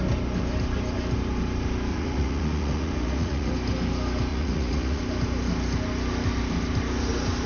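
A steady low drone like an engine idling, with a sharp click just after the start.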